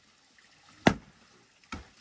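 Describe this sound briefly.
A hoe scraping through loose, dry soil with small clicks of clods.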